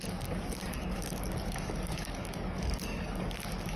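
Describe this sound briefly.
Plastic courier mailer bag crinkling and crackling as hands handle it and pick at its sealed end.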